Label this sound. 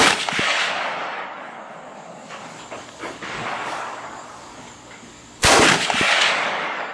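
rifle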